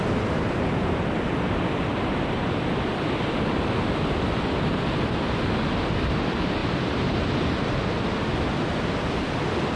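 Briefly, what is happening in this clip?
Steady noise of ocean surf breaking on a sandy beach, mixed with wind on the microphone.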